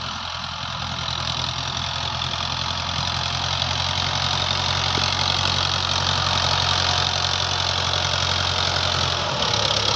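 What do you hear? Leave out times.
New Holland tractor's diesel engine running under load as it pushes sand with its front blade. It grows louder as it draws near, and its note steps up and down a few times.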